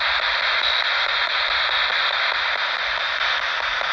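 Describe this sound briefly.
Steady static hiss like a radio tuned between stations.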